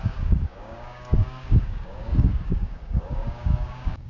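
Wind buffeting the microphone in irregular low gusts, over the steady hum of a motor vehicle's engine that rises and falls in pitch.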